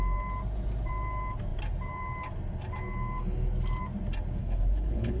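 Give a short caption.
Heavy earthmoving machine running, heard from inside its cab as a steady low engine rumble. A reversing alarm beeps at an even rate in two runs.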